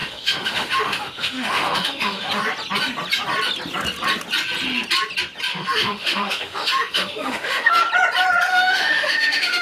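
Many baby chicks peeping constantly in a brooder, a dense chorus of short, high, overlapping cheeps. Near the end a steadier held tone with a slight rise in pitch comes in under the peeping.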